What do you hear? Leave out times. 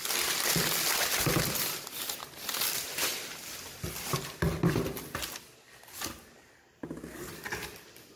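Crumpled newspaper packing rustling and crinkling as hands pull it out of a cardboard box, with a few thumps from the box and its contents being handled.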